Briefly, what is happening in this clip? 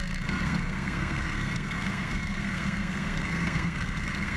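BMW R1200GS flat-twin boxer engine running at a steady road pace, its pitch shifting a little now and then, with a steady rushing noise over it.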